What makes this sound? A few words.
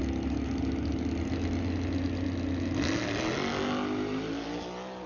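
race car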